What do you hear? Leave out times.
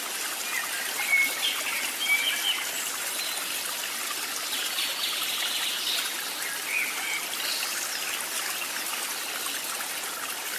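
Steady trickling stream with short bird chirps.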